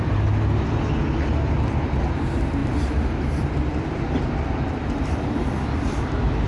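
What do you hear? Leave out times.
Steady low rumble of road traffic passing on a city boulevard.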